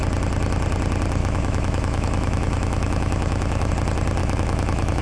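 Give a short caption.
John Deere 755 compact tractor's diesel engine running.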